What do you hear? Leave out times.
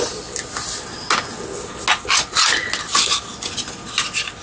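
Cardboard packaging of a makeup brush set being handled and opened by hand: scattered faint taps, clicks and scraping rustles.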